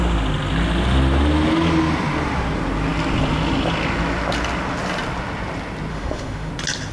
Berlin: Vermessungspunkt Friedelstraße / Maybachufer - Klangvermessung Kreuzkölln ::: 17.04.2013 ::: 02:17